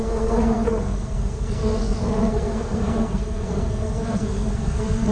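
Bees buzzing in a steady, even drone.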